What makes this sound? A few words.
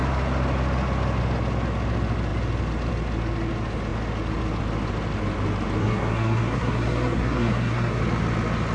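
truck engine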